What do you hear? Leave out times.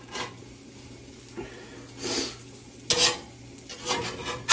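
Metal spatula scraping against a cast iron skillet as it is worked under a pancake.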